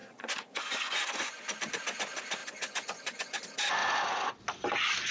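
HP Smart Tank 720 inkjet printer printing a page: a fast, even run of clicks, about eight a second, from the printhead carriage and paper feed, turning to a denser whirring about three and a half seconds in. Paper rustles near the end.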